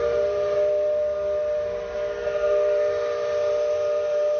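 A paddle-wheel riverboat's steam whistle blowing one long chord of several tones. It breaks off near the end, and a short second blast follows.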